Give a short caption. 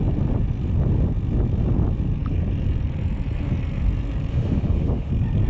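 Loud, steady wind rushing over an action camera's microphone while a mountain bike rolls along a paved road, with tyre rumble underneath.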